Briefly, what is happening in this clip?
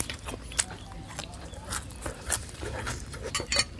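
Eating noises: a metal spoon clinking and scraping in an earthenware bowl, with wet slurping and chewing of a soupy blood dish, as a string of irregular small clicks.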